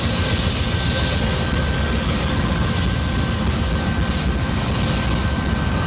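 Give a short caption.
Several Norfolk Southern diesel-electric locomotives in a lash-up passing close by: a steady, loud low engine rumble.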